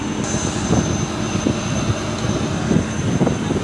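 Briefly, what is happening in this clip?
Fishing boat's engine running steadily, a loud continuous mechanical drone with a steady low hum.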